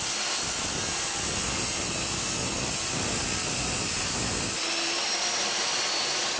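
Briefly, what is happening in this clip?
An electric power tool's motor spins up.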